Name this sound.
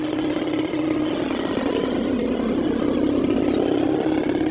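engine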